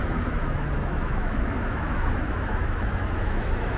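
Steady city street noise with a low rumble of traffic.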